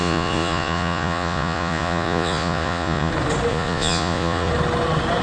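Steady low rumble of a truck or bus engine running, with a few short high chirps about halfway through.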